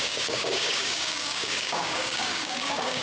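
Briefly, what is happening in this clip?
Fried rice sizzling in a hot wok while a metal spatula stirs and scrapes through it, with frequent short clicks of the spatula against the pan.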